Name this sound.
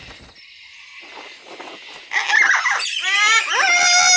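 cockatoo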